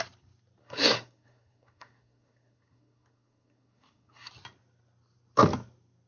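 Plastic wrapping on a cosmetic stick crinkling and tearing by hand in a few short bursts, with a small click between them; the loudest burst comes near the end.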